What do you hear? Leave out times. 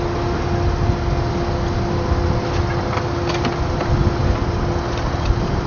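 OM Pimespo E18 electric forklift running, its electric motor giving a steady whine.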